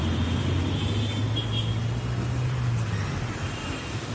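Low, steady drone of a motor vehicle engine amid street traffic noise, fading away a little after three seconds in.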